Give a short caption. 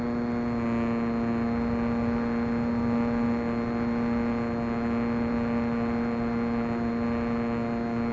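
Electric motor and pusher propeller of a Mini Talon FPV plane droning at a steady pitch in cruise, heard through the onboard camera, over a hiss of airflow.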